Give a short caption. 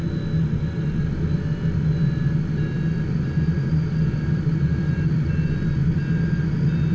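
Steady in-flight cockpit noise of an HK-36 Super Dimona motorglider: a constant low drone, with faint high tones that wander slowly in pitch.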